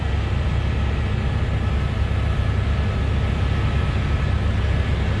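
Helicopter in flight, heard from inside the cabin: a loud, steady, deep drone of engine and rotor with a couple of faint steady high tones over it.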